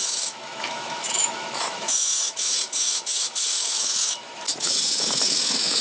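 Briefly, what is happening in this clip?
Turning tool cutting into a large ebony root blank spinning on a big wood lathe.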